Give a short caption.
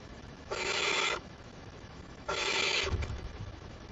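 Barn owl nestlings giving their rasping, hissing begging calls (the 'snoring' of young barn owls).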